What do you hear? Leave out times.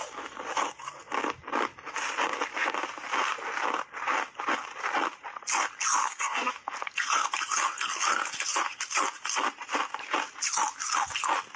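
Close-miked crunching and chewing of shaved ice dusted with matcha powder, big spoonfuls bitten and ground between the teeth in a dense, continuous run of crunches.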